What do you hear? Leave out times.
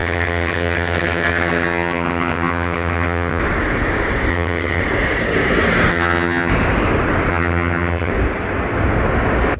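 Outdoor noise of wind buffeting the microphone, with road traffic swelling up and fading away several times.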